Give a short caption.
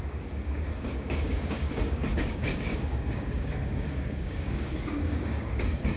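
Freight train cars rolling past: covered hoppers, a boxcar and tank cars. There is a steady low rumble and repeated clacks of the wheels over rail joints.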